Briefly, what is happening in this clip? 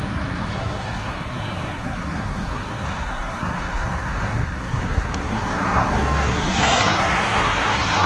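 Wind buffeting an outdoor camera microphone with a low, uneven rumble, while a small SUV rolls slowly past close by.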